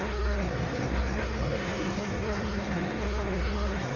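Steady engine and road noise of a moving vehicle, heard from inside it, with a steady high whine above it.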